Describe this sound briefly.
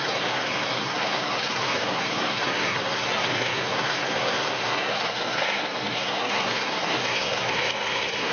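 Radial engine of a vintage biplane running at low power on the ground, a steady engine noise.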